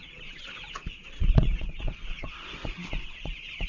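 A crowd of young broiler chicks peeping continuously in a dense high chatter. Several sharp knocks and one heavier thump a little before one and a half seconds in come from rubber boots stepping through a footbath into the brooder.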